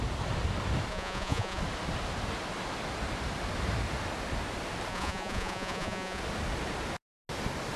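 Waterfall and cascading stream: a steady, loud rush of falling water. It cuts out to a split second of silence a little after six and a half seconds in.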